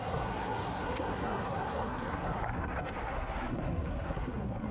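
Wind buffeting the microphone of a camera held out of a moving car's window, mixed with the car's road noise, loud and steady. A faint steady whine fades out about two seconds in.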